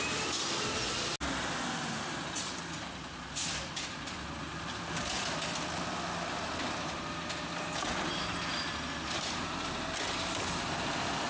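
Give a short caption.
Automated side-loading garbage truck: its diesel engine runs and rises in pitch as it pulls away, with short air-brake hisses as it stops along the kerb.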